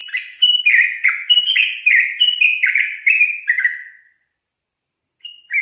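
Yellow-vented bulbul singing: a rapid run of short chattering notes, about three a second, each dipping in pitch, for about four seconds, then a pause and a brief second phrase near the end.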